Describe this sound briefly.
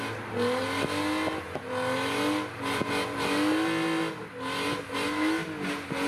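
Modified tuner car engines accelerating hard, the revs climbing with several gear changes.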